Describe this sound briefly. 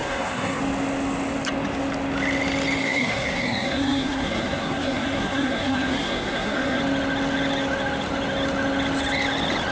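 A boat motor running steadily with an even hum.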